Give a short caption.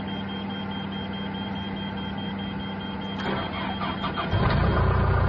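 A John Deere loader's engine running steadily.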